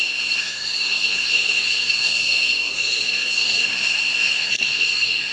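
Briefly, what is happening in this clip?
Military jet engines running at ground idle, a loud steady high-pitched whine made of several pitches at once over a rushing noise.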